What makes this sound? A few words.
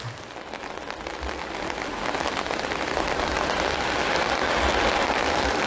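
rain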